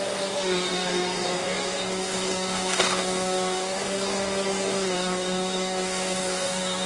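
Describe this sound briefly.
Eureka AirSpeed corded upright vacuum cleaner running on carpet.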